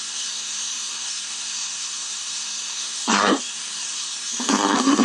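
Small loudspeaker of a homemade FM receiver giving a steady hiss of static in a gap in a radio news broadcast. A brief spoken word comes through about three seconds in, and the newsreader's voice resumes near the end.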